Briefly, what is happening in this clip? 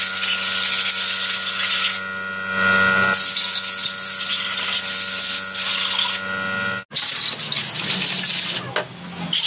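Spray gun on a hose hissing as it washes aluminium engine parts (cylinder head and block) with kerosene, with a faint steady hum underneath.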